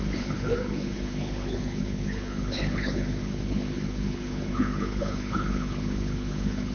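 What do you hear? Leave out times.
Steady low electrical hum with a constant layer of hiss from the sound system, with no speech; a few faint, brief small sounds are scattered through it.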